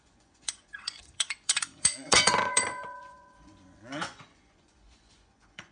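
Diced mango being tipped from a bowl into a frying pan: a spoon scrapes and taps against the dishware, with scattered clinks and knocks. About two seconds in comes the loudest clatter, which rings on for about a second.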